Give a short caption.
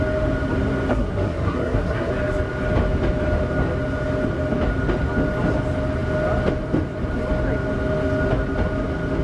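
Hakone Tozan Railway Moha 2 electric railcar running, heard from inside the cab: a steady rumble of wheels on rail with a held, even-pitched whine over it, while the car passes through a tunnel.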